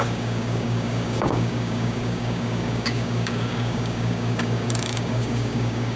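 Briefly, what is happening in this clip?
Metal hand tools clicking and clinking against the engine's valve train as the rocker adjusters and jam nuts are worked, in scattered sharp ticks.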